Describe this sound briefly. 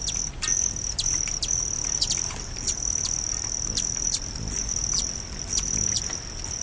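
Insects trill in a steady high, unbroken drone, crickets or the like.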